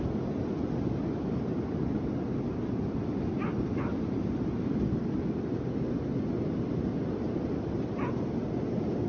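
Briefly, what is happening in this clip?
Steady low rush of surf breaking on a sandy beach.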